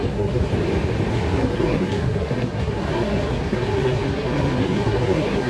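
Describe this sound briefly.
Indian Railways express passenger train running through a ghat section, heard from aboard: a steady rumble and clatter of the coach's wheels on the track.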